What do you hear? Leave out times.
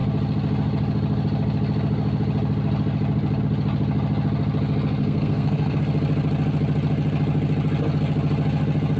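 Engine-driven concrete block press running with a steady hum.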